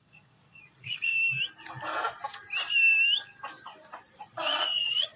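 Black-capped lory calling: three short whistled notes, each turning up slightly at the end, mixed with harsh squawks.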